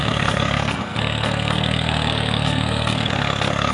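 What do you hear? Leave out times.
A tractor engine running steadily.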